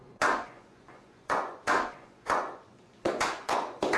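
Slow hand clapping that speeds up: single claps about a second apart at first, quickening near the end as more people join in.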